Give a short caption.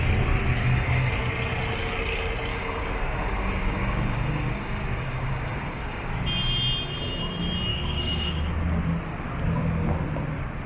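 Street traffic running past: vehicle engines and road noise.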